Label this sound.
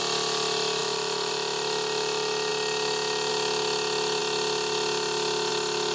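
air compressor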